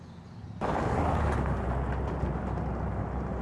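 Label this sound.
pickup truck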